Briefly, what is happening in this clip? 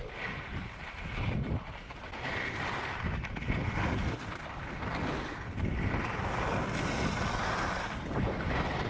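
Wind buffeting the camera's microphone, with skis scraping and hissing over groomed snow on a downhill run. The rumble and hiss rise and fall in waves.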